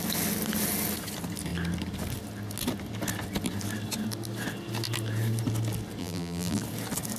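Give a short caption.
Pliers clicking and tapping on metal rail-joiner fishplates as they are eased onto the ends of model railway rails: a handful of sharp little clicks scattered among quiet handling noise, over a low steady hum.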